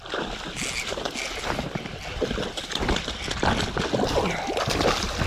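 A hooked bass splashing in shallow water at the bank as it is reeled in: a dense, irregular run of splashes and sloshing that starts a moment in.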